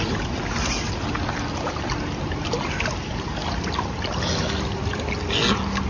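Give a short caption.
Wind rumbling on the microphone over small waves lapping against shoreline rocks, with a few short clicks.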